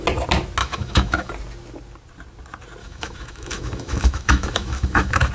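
A small hand tool prying and scraping at the glued circuit board and flex cable inside an opened Kindle Oasis 2: scattered small clicks and scratches. They cluster about half a second in and again near the end, with a quieter stretch in between.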